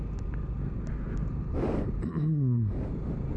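Riding noise from a motor scooter on the move: steady engine and wind rumble. About one and a half seconds in there is a short rush of noise, followed by an engine note falling in pitch.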